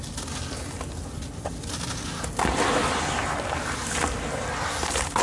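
Hands crumbling and squeezing lumps of wet white sand cement in a basin of water, making a gritty crunching and squelching. It is soft at first, then grows louder about two and a half seconds in with a sharp crack, and a few more sharp crackles follow.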